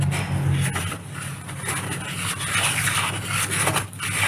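Grey tile grout being stirred into a thick paste with a paintbrush handle in a small plastic pot: continuous gritty scraping against the pot's sides and bottom.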